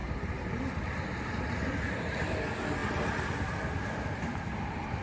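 Steady outdoor hiss with wind rumbling on the microphone, swelling slightly as a bunch of racing bicycles draws near along the road.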